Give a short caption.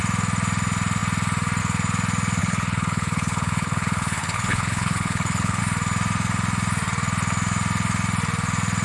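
Vahva Jussi 400 iron horse's small engine running steadily while its timber crane works, the note dipping briefly again and again.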